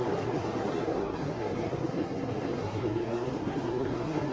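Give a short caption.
A field of winged dirt-track sprint cars' V8 engines at full throttle on the green flag: many engines running together, their pitches wavering over each other.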